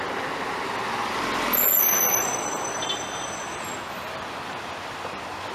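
A minibus passes close by about one and a half seconds in, its noise swelling and fading away, with a brief high squeal as it goes by. A steady rushing noise runs underneath.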